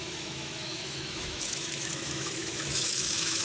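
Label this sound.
faucet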